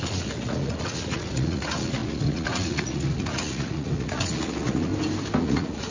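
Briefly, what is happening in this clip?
PE separator enveloping machine for lead-acid battery plates running: a steady mechanical hum with frequent clicks and clacks from its moving parts, a few of them louder.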